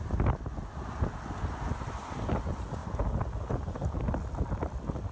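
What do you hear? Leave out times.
Wind buffeting the microphone of a camera carried on a moving road bicycle: a loud, low rushing rumble that rises and falls.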